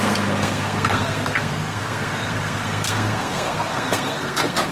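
Seven sharp metallic clinks, irregularly spaced, as steel rotisserie skewers are handled over a wire grill rack. Beneath them run market background noise and a steady low motor hum that stops about three seconds in.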